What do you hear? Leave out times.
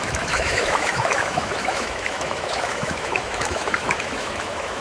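Wading through shallow river water: irregular sloshing and splashing from the steps over a steady sound of running stream water.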